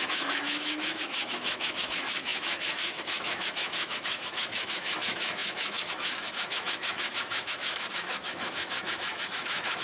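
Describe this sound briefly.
Hand-sanding along a peeled wooden walking stick.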